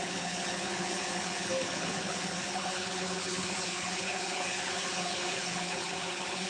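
Quadcopter drone hovering close overhead: the steady, many-toned buzzing whine of its four propellers and motors. The pitch shifts slightly in the first couple of seconds as the motors adjust.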